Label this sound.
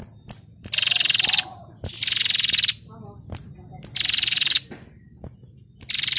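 songbird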